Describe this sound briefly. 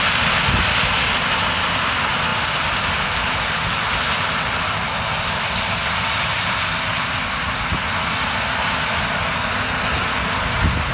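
John Deere S680 combine running steadily while harvesting corn with its row-crop corn head: a constant diesel engine and threshing drone.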